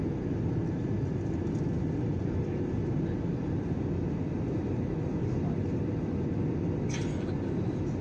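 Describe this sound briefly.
Airliner cabin noise.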